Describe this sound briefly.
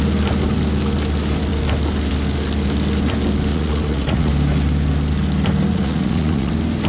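Heavy rain drumming and pattering on a moving vehicle's roof and windshield, heard from inside the cabin.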